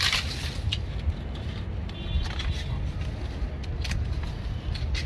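Dry fronds of a potted areca palm being cut and pulled away, giving a few short crisp snips and rustles over a steady low rumble.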